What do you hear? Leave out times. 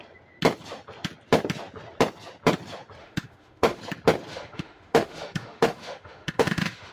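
A consumer aerial firework cake firing one long run of shots.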